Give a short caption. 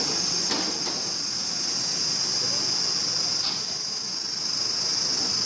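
Meat band saw running with a steady high whine.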